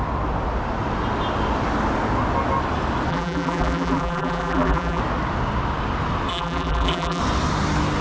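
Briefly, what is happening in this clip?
Steady city road traffic: a continuous wash of car engine and tyre noise from passing vehicles on a busy street.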